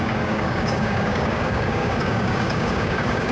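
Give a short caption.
KMC 2600 tracked skidder running: its engine and steel tracks make a steady machine noise.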